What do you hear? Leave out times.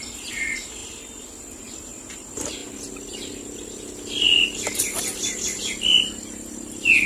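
Myna nestlings giving short begging calls.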